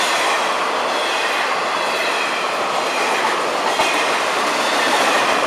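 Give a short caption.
Loud, steady rumble and rattle of a Florida East Coast freight train's intermodal cars rolling past.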